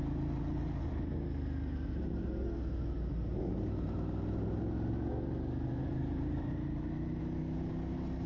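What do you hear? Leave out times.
Ducati Hypermotard motorcycle engine running loudly, its pitch rising and falling in slow sweeps several times as it gains and loses revs.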